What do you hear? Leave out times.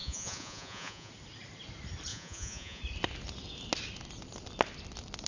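Small birds chirping and calling outdoors.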